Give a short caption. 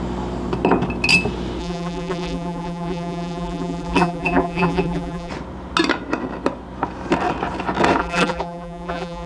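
Scones set one after another into a glass jar, each a light clink with a short glassy ring.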